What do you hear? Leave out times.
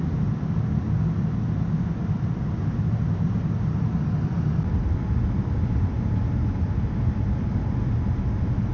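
Steady low rumble of a Boeing 787-9's GEnx-1B engines and airflow, heard inside the passenger cabin.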